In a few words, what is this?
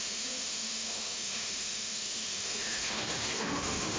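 coal dumping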